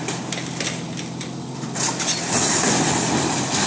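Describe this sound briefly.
Backhoe loader's diesel engine running steadily, with occasional crunches and clatters of corrugated iron roofing sheets being pushed and crumpled.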